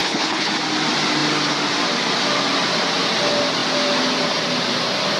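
Steady rushing of a large dyno cooling fan, with the turbocharged Honda S2000's 2.0-litre four-cylinder engine running at low revs underneath it.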